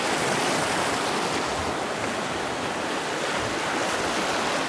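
Fast, broken river water rushing steadily around a small boat running a rapid.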